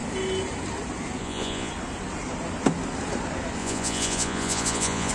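Busy street ambience: a steady wash of road traffic, with one sharp knock about two and a half seconds in.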